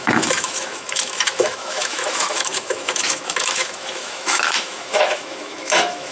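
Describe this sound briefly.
Scattered small clicks, taps and rustles of hands handling wires, a screwdriver and a wire label inside a metal switch box.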